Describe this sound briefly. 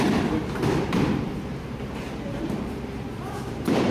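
Padded soft-kit weapons striking shields and bodies in a sparring bout.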